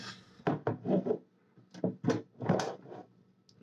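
Metal lunch-box-style tin being handled and opened by hand: a string of short, irregular scrapes and knocks from its lid and clasp.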